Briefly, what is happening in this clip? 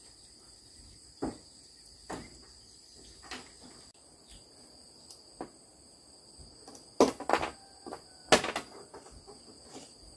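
Insects droning steadily on two high pitches.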